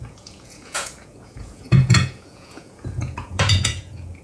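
A few short clinks and knocks of a plate and cutlery being handled at the table, about one, two and three and a half seconds in.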